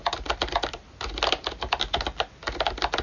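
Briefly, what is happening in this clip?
Typing on a ROYCHE Disney Mickey Mouse retro membrane keyboard with round typewriter-style keycaps.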